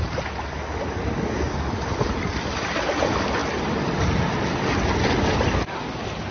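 Fast river current rushing and splashing against riprap rocks, with wind buffeting the microphone; the level drops suddenly near the end.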